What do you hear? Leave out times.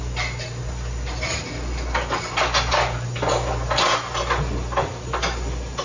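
Metal measuring utensils and other kitchen utensils clinking and clattering in irregular bursts as they are put away in a drawer, over a low steady hum.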